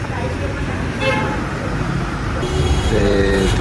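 Busy street background noise with a vehicle horn sounding: a brief faint toot about a second in, then a longer steady-pitched horn near the end.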